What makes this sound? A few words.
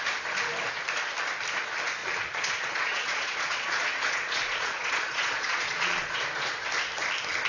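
audience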